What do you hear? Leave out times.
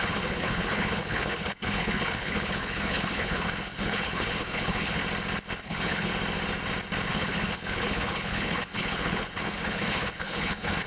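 Stick (electrode) arc welding on a steel excavator bucket lip: a steady crackle and hiss from the arc, over the steady drone of an engine running.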